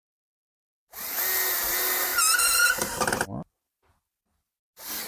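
Power drill driving a drywall screw into timber: the motor whines for about two and a half seconds, its pitch dipping as the screw bites, then stops.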